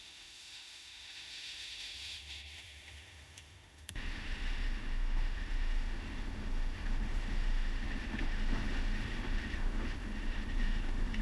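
An SUV approaching along a dirt track, its sound growing steadily louder; about four seconds in, this gives way suddenly to a loud, steady low rumble of the vehicle driving on the gravel track, with wind buffeting a camera mounted on its bonnet.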